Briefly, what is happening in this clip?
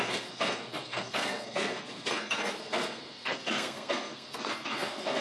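A steady hum.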